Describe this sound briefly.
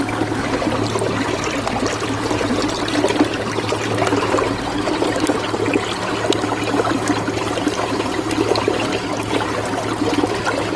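Water splashing and trickling against a boat hull, with a steady low motor hum underneath.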